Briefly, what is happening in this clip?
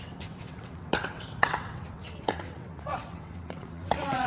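Pickleball being played: sharp, short pops of paddles hitting the plastic ball and the ball bouncing on the hard court, coming irregularly throughout.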